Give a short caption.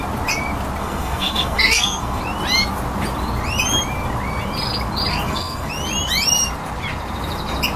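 Caged songbirds chirping.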